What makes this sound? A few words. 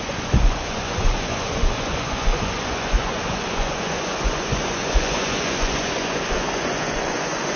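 waterfall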